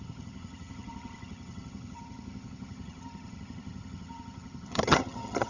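Motorcycle engine running steadily at low road speed, heard from on the bike, with a faint short beep about once a second. Two brief loud knocks come near the end.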